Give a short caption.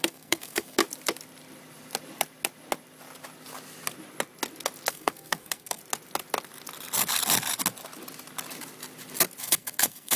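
Plastic ice scraper chipping and scraping thick ice off a car windshield in many short, quick strokes, breaking it loose in chunks.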